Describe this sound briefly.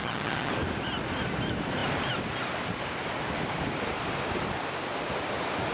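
Steady rushing of the Watchet River's flowing water, mixed with wind buffeting the microphone.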